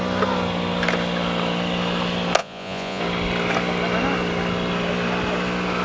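Steady machine hum with an even, unchanging pitch, broken by one sharp click about two and a half seconds in.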